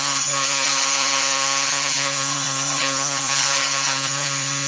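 3018 CNC router's stock 100 W spindle motor running at speed while its end mill carves letters into a wooden block. It makes a loud, steady pitched hum with a hiss of cutting over it.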